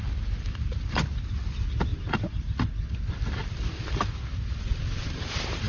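About six sharp, irregular knocks over a steady low wind rumble on the microphone, with a brief scraping hiss near the end.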